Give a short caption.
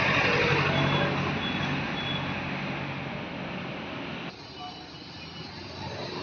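Motor vehicle engine and road noise close by, a steady low engine drone under a loud rushing noise.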